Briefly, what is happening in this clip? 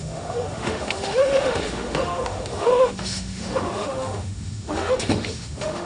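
RC rock crawler's electric motor and gearbox whining in repeated throttle bursts, the pitch rising and falling as it crawls over wet rocks.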